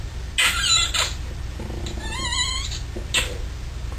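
Cat meowing: one wavering call about two seconds in, after two short sharp noises.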